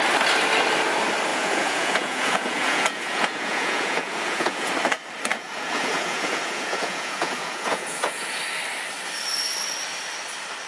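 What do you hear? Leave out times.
A Class 205 'Thumper' diesel-electric multiple unit rounds a curve with its wheels squealing in several separate high spells.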